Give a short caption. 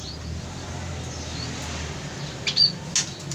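Munias giving short, thin, high peeps now and then.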